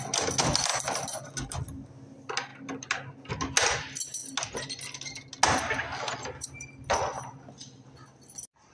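Light clinks and a few separate knocks of objects being handled, over a steady low hum that fades out near the end.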